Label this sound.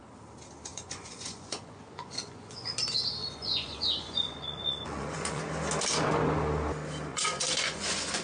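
wooden spoons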